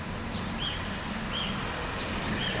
Al. Papanastasiou, Keratsini, Greece - Morning Bird singing
Recorded with Zoom H4N Pro
7 May 2020, ~21:00